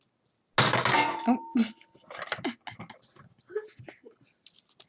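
A hand tool being handled: one sharp clack about a second in that rings briefly, followed by lighter clicks and rattles.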